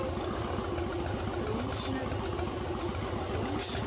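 Motorcycle engine idling with a rapid, even low chug.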